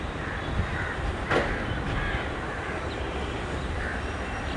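Crows cawing now and then, several short calls, over a low steady rumble, with one sharp click about one and a half seconds in.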